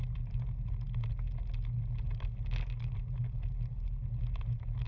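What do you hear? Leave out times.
Steady, loud low rumble of wind and road noise on a camera moving with a mountain bike along a dirt road, with frequent small ticks and crackles from the knobby tyres rolling over grit and gravel.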